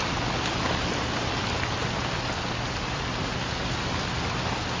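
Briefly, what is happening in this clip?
Steady rain falling on a swimming pool's water and the wet concrete deck around it.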